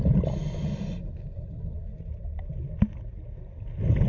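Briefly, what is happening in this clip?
Scuba diver breathing through a regulator underwater.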